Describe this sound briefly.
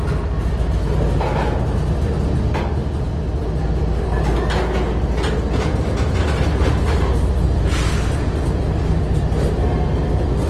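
Freight train's covered hopper cars rolling past close by: a steady low rumble of wheels on rail, with irregular clanks and clicks from the wheels and couplings.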